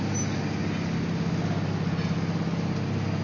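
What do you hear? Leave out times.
Industrial shaft shredder (JLSS1900) running under load, its blades chewing shoe-factory scrap: a steady low hum under a dense grinding noise.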